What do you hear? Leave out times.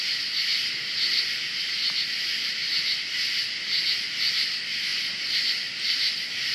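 A chorus of night insects: a steady, high-pitched, evenly pulsing trill.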